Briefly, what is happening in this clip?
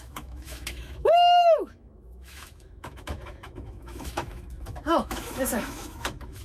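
Plastic clicks and knocks as the inner frame of a Dometic Mini Heki skylight is pushed and worked into place overhead, interrupted by short effortful vocal cries and a held hum.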